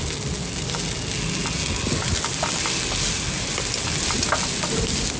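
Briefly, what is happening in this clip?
Hot oil sizzling in a miniature steel kadai on an electric hot plate.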